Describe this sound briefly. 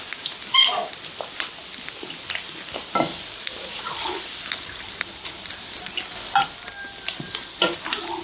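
Slotted metal skimmer clinking and scraping against a ceramic plate and the rim of a cauldron while fried mushrooms are lifted out, with irregular sharp clinks.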